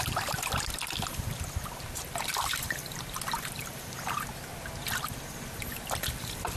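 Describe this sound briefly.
Hands and bare feet splashing and sloshing in shallow muddy water while groping for fish, in irregular bursts with a few sharper splashes.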